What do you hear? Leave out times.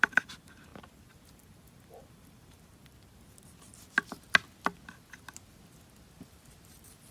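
Small kitchen knife peeling and slicing a fresh root by hand.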